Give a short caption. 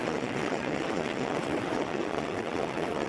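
A train rolling past close by, the steady loud noise of its wheels on the rails.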